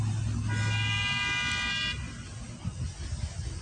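A car horn sounding once, one steady held note lasting about a second and a half, starting under a second in.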